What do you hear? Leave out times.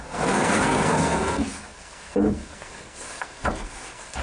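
Old wooden attic boards being torn up: irregular creaking and scraping of wood.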